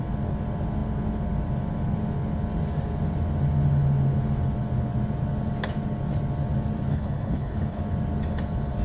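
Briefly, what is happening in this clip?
A Class 345 electric train slowing into a station.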